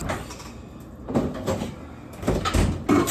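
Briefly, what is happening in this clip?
Kitchen handling noise from a drinks tumbler and its plastic lid: sharp knocks, clinks and scrapes.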